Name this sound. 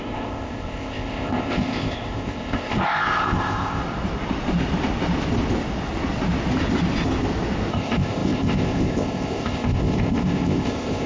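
train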